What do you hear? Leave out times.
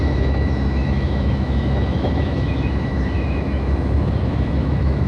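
Low rumble of an electric train pulling away and dwindling into the distance, under a steady high-pitched whine.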